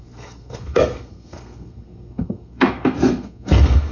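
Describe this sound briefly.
White plastic soap-mold panels being knocked and slid together as the mold is reassembled.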